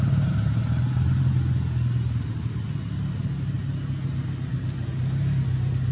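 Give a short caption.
Steady low rumble of motor traffic on a nearby road.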